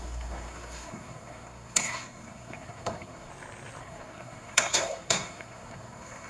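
Metal spatula stirring rice vermicelli in boiling water in a wok, with a few sharp scrapes and knocks of metal on the pan, the loudest about one and a half and four and a half seconds in, over the steady bubbling of the water.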